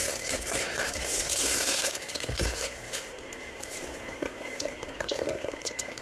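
Plastic shrink wrap crinkling and tearing as it is pulled off a cardboard box. The crinkling is densest in the first two seconds, then gives way to faint scattered clicks and rustles as the box is handled.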